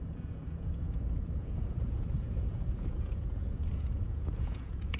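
Car driving: a low, steady rumble of engine and road noise, with a few faint clicks near the end.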